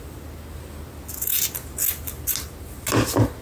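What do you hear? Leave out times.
Scissors snipping.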